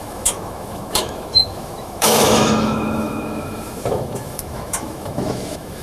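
A few light metallic clicks, then a heavy steel compartment door on a Komatsu WA600-8 wheel loader swung shut with one loud clang that rings and fades over about a second and a half.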